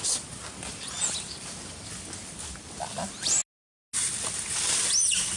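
Short, high-pitched squeaky animal calls that rise and fall, the loudest a few about four and a half seconds in, with a sharp click near the start. The sound cuts out completely for about half a second near the middle.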